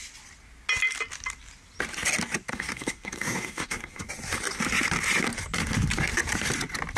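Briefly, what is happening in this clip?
Cardboard box and packaging rustling, crinkling and scraping as an angle grinder and its power cord are pulled out of the box by hand. The handling comes in three stretches with short quiet pauses between.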